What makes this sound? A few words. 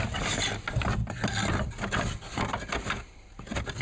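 wood pieces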